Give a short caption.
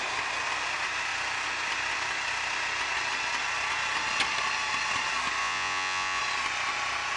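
Engines running as a homemade machine is unloaded down the tilted flatbed of a ZIL-5301 tow truck, with a faint steady whine over the running.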